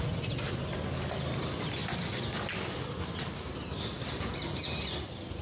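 Central Asian Shepherd (Alabai) puppies moving about and playing: faint scattered clicks and scuffs of paws, with a short high squeak about four and a half seconds in.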